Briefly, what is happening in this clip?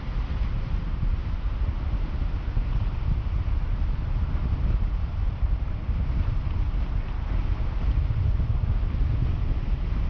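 Wind buffeting the camera's microphone as an electric tandem bicycle rides at about 25 to 33 mph: a loud, steady low rumble of rushing air.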